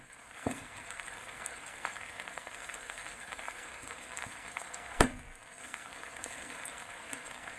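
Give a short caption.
A cleaver chopping raw chicken on a wooden board, about six sharp, irregularly spaced chops, over a steady hiss of rain.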